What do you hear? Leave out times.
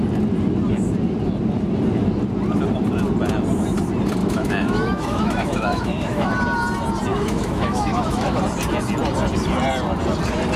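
Steady low rumble inside the cabin of a Boeing 737 during the landing roll-out, from the engines and the wheels on the runway, with the spoilers deployed after touchdown.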